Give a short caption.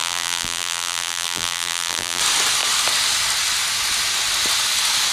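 KATO EH500 model train running along the layout track.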